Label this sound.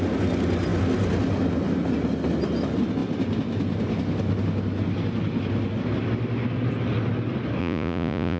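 train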